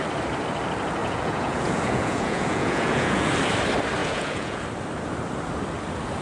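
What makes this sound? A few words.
ocean surf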